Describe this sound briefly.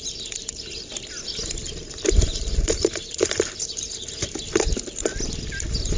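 Birds at a plastic bottle feeder of black sunflower seeds: fluttering wings, beaks and claws knocking on the plastic, and seeds rustling, in irregular bursts.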